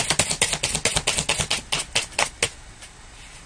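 A deck of tarot cards being shuffled by hand: a quick run of crisp card clicks, about eight a second, that stops about two and a half seconds in.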